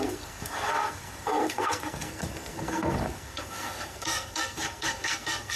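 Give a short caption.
Utensil scraping and knocking against a frying pan as ground beef is emptied from it into a pot of spaghetti.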